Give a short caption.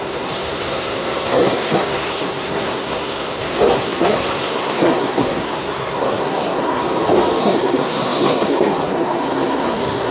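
Keihan 8000-series electric train running past close by along the platform: a steady hiss of running with repeated wheel knocks over the rail joints.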